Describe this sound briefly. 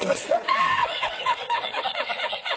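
A man laughing hard, in long high-pitched bursts with short breaks between them.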